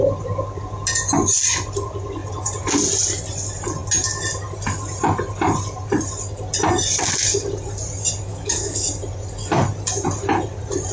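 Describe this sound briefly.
Metal spatula and spoon scraping and tapping on a hot iron tawa as ghee is spread over a lachha paratha and it is pressed down, in irregular clinks and short scrapes.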